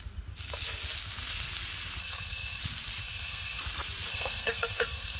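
Butter sizzling as it melts in a hot frying pan, the hiss coming in about half a second in and holding steady. A few sharp clicks near the end.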